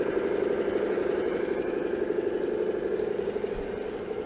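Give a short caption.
Large-scale garden-railway model train running along the track, its diesel locomotive and freight cars giving a steady hum.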